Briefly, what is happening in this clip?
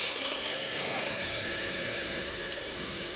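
Wind buffeting the microphone of a helmet camera and skis sliding through deep powder snow: a steady noise that swells and dips, with a few brief knocks.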